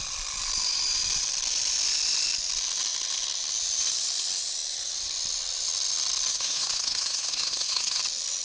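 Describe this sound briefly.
Corded electric chainsaw running and cutting through tree wood: a high motor whine that shifts in pitch now and then as the chain bites and eases, over the hiss of the chain cutting.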